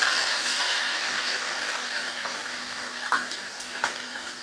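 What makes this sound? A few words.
frying food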